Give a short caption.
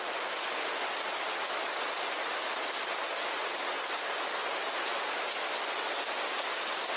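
Steady rain falling: an even hiss of countless drops with faint scattered patters, no thunder.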